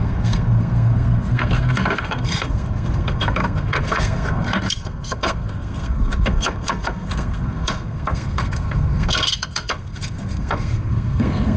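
Irregular clicks and clinks of hand tools and small metal parts being handled while working on a car engine, over a steady low hum.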